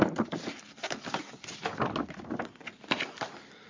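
Folded glossy paper poster being unfolded and handled, with irregular rustling and crackling of the paper.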